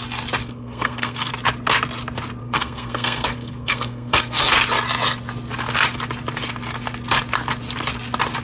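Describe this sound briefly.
Cardboard and plastic packaging of a toy building set being pried and torn open by hand: irregular crinkling, tearing and small clicks. The box's glued flaps are resisting.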